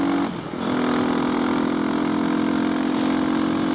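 Yamaha WR250X's single-cylinder four-stroke engine running under way through a full FMF exhaust, loud. It eases off briefly about half a second in, then pulls steadily again.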